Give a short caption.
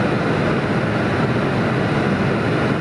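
Steady rushing noise on the flight deck of a Boeing 747-400 in flight on approach, even and unbroken throughout.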